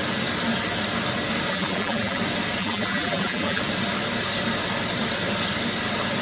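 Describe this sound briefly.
Hoover Nextra HNWL 7146 front-loading washing machine turning a wet duvet in its drum: steady water sloshing over a low motor hum.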